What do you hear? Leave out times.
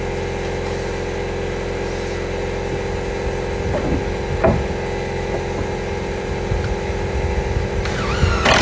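Scattered sharp knocks and taps of cherry siding boards being handled and nailed up.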